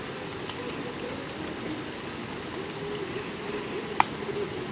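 Wood fire crackling under a steaming wok, with scattered sharp pops, the loudest about three and a half seconds in, over a faint wavering hum.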